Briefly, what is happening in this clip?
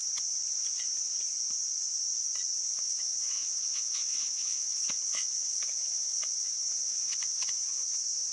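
Steady, unbroken high-pitched insect chorus, with a few faint clicks and taps in places.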